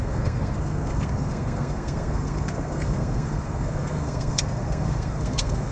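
A boat motor running with a steady low hum, with a few faint ticks.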